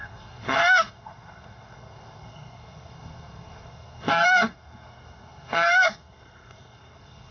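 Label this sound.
goose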